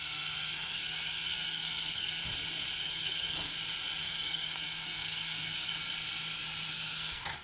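Four brushed motors and propellers of an FQ777 FQ40 quadcopter spinning up and running at a steady idle whine, armed from the transmitter sticks. They stop abruptly with a click about seven seconds in.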